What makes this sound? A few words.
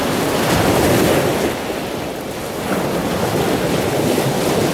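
wind and waves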